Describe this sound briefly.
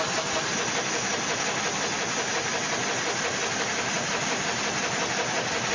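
Altai M450 multi-rip gang saw running, with an even, steady machine noise from its motors and circular blades.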